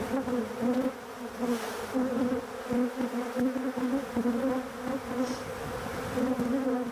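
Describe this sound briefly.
Loud, steady buzzing of a mass of Africanized honey bees flying around an opened hive, a drone that wavers slightly in pitch as bees pass close by.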